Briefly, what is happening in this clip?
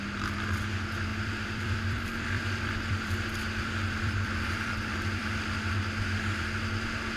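ATV engine running while riding, its pitch rising and falling a little as the throttle opens and eases several times, over a steady rushing noise.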